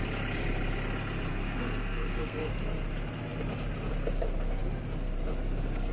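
Truck's diesel engine running steadily at low speed, heard from inside the cab as the truck pulls in to park.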